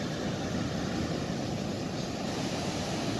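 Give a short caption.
Surf breaking and washing up the beach, a steady rush that swells and eases.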